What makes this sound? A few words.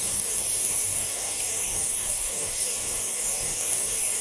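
spray can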